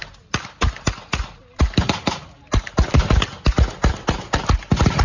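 Blank gunfire: irregular single shots, then faster, denser firing from about halfway through, several shots a second.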